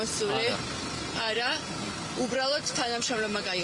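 People talking in Georgian, with a short lull a little after the first second, over a steady low rumble.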